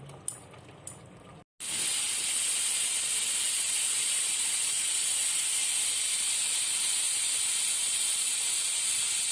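Pressure cooker whistle going off: a loud, steady hiss of steam venting from the lid, starting abruptly about one and a half seconds in after a couple of faint clicks. A whistle like this marks that the cooker is at full pressure; here one whistle is enough to cook the kofta.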